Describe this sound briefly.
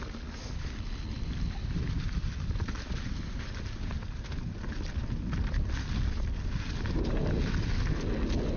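Fezzari Cascade Peak mountain bike rolling along a leaf-strewn, rocky trail: tyres crackling over dry leaves and stones and the bike rattling, over a steady rumble of wind on the camera's microphone.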